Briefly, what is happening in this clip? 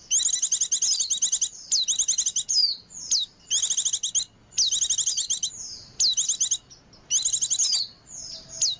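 White-eye (pleci) calling: rapid high-pitched trills in short bursts, over and over, with quick sweeping chirps between them. This is the call played to lure wild white-eyes.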